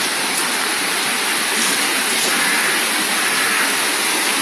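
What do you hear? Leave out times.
Steady rushing of a stream, with a few scattered clicks.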